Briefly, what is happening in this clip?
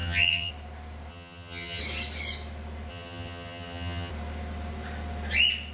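Rainbow lorikeets squawking.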